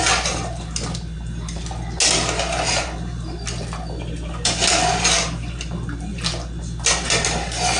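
Metal ladle knocking and scraping against the inside of a large aluminium pot while it moves through hot broth with pieces of meat, in irregular clusters of clinks with a sharp clank about two seconds in. A steady low hum runs underneath.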